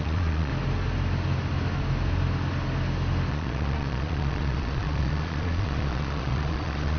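Large farm tractor's diesel engine running steadily with a deep, even drone during a tractor-pull run.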